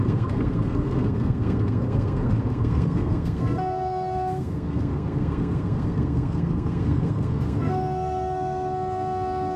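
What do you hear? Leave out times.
V36 diesel locomotive running steadily under way, heard from the cab.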